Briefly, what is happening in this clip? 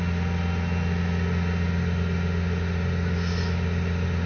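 A vehicle engine idling steadily, a low even hum heard from inside a car cabin.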